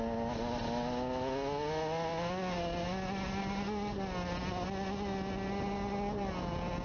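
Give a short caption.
KTM 125 EXC two-stroke dirt bike engine heard from the rider's helmet while riding.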